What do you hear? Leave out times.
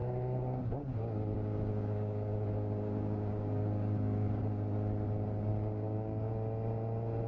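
Suzuki GSX750F's inline-four engine through an open straight pipe, heard from the bike while riding.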